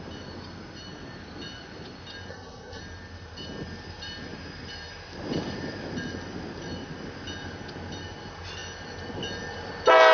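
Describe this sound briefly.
An EMD SD40-2 diesel locomotive approaches with a low engine rumble. Its horn sounds a chord of several tones at once.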